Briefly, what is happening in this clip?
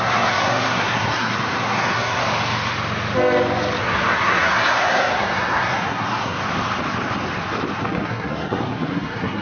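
Diesel locomotive air horn sounding as the CSX GE ES44AH locomotives approach.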